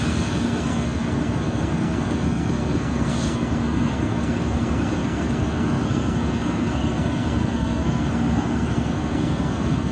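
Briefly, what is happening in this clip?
Class 37 diesel locomotive's English Electric engine idling steadily.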